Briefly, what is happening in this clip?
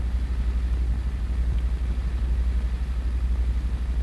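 Steady low hum with a faint hiss: the background noise of an old film soundtrack, with no other sound standing out.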